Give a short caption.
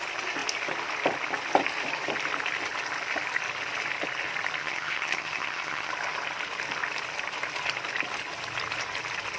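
Thin tomato-and-onion curry gravy bubbling at a boil in a kadai.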